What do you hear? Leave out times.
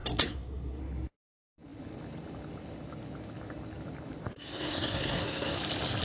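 Metal spatula scraping and tapping against a steel wok as Bombay duck fish is gently stirred through frying masala, over a low sizzle.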